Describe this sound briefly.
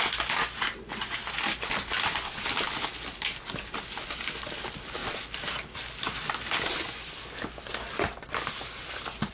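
Padded kraft-paper mailer being torn open and handled.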